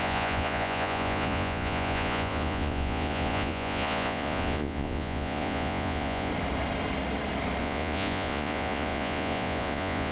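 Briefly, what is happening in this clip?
Komatsu PC18MR mini excavator's diesel engine running steadily under hydraulic work as it digs and travels on its tracks.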